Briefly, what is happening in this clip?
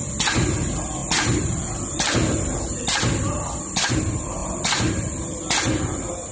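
Popcorn-bag aluminium foil mounting machine running.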